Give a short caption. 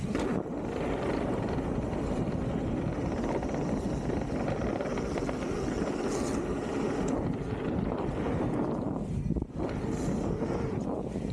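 Wind rushing over the camera microphone and tyres rumbling on a hard-packed dirt trail as a Santa Cruz Megatower mountain bike descends at speed.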